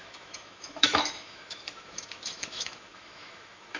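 A cross-scored tomato plopping into a steel pot of hot water about a second in, with faint small taps and clinks around it.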